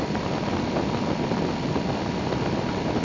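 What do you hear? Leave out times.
Weight-shift microlight trike in cruise flight: its engine and pusher propeller drone steadily, mixed with a constant rush of air past the wing-mounted camera.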